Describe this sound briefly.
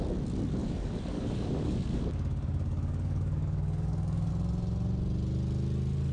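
Wind rumbling on the microphone.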